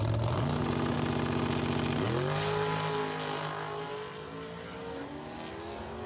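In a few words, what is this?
race car engine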